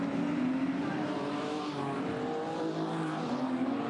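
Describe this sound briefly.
Several production sedan race cars running hard on a dirt oval, their engines at high revs with several pitches overlapping and drifting slightly as they race through a bend.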